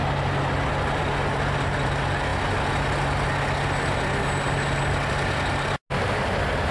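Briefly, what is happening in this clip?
Heavy truck engines running as big rigs pull slowly past, a steady low drone.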